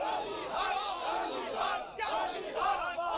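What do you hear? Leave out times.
A gathering of men shouting loud acclamations together in repeated waves, one voice calling out over the rest, in answer to a line of the sermon.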